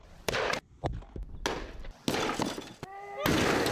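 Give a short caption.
A run of loud crashes and smashing impacts from a heavy Thor's hammer hitting one target after another, with breaking and shattering noise, cutting abruptly from one hit to the next. Shouts and laughter are mixed in.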